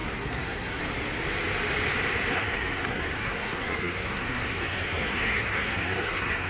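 Steady street traffic noise from passing cars, with a couple of brief knocks about one and two seconds in.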